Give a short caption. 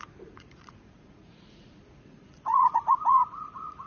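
Zebra dove (perkutut) cooing.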